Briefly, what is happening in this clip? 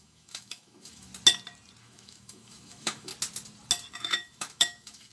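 Metal spoon stirring shredded white radish in a glass bowl, clinking irregularly against the glass with short ringing chinks.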